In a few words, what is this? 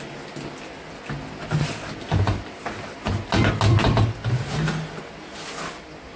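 liquid pouring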